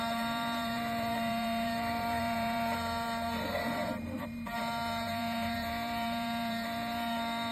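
Key-cutting machine's spindle motor whining steadily as its cutter mills the brass blade of a Fiat Ducato remote key. The whine cuts out briefly about four seconds in, then resumes.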